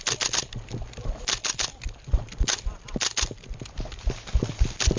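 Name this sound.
airsoft gun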